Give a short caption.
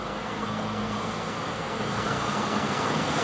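Road traffic passing.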